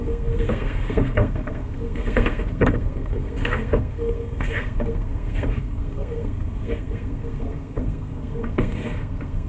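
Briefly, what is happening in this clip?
Metal spoon stirring a crumbly mix of glutinous rice flour and grated coconut in a bowl: irregular scrapes and light taps of the spoon against the bowl, over a steady low hum.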